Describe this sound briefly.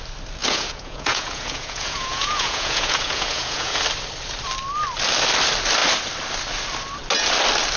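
Blade chopping into a dwarf coconut palm: sharp, irregularly spaced chops with dry crackling between them.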